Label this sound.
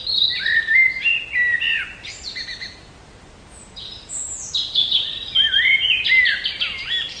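songbird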